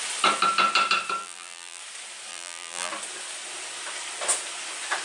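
Chicken and vegetables sizzling steadily in a frying pan, the water nearly cooked off, while a wooden spatula stirs and scrapes against the pan, with a quick run of scrapes with a ringing tone about half a second in and a few lighter knocks later.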